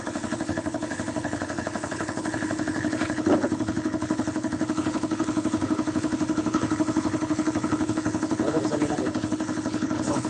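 Air compressor motor running steadily to feed a hose-fed paint spray gun, with a steady hiss of air and spray over it.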